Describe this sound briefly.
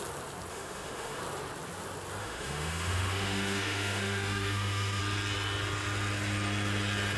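Garden hose spraying water onto a car's hood.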